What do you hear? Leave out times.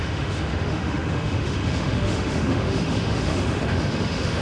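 CSX freight train's covered hopper cars rolling past at a grade crossing.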